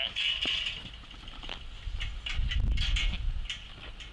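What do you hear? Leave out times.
Sheep bleating.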